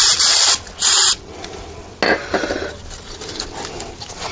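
Aerosol brake cleaner hissing out of the can in short bursts into the guide-pin bore of a brake caliper bracket, stopping a little over a second in. A single sharp click follows about two seconds in.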